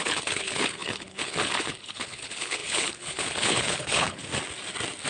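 Thin clear plastic bags crinkling and rustling continuously as they are handled, with many small sharp crackles.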